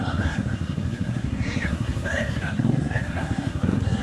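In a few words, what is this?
ATV engine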